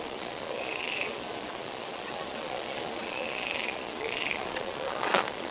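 Frogs calling: a few short calls, spaced a second or more apart, over a steady background hiss. A sharp click about five seconds in.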